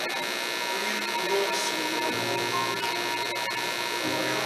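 Steady electrical mains hum, with faint indistinct voices now and then.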